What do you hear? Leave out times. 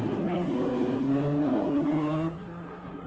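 Vauxhall Nova rallycross car's engine revving hard under acceleration, its pitch climbing steadily.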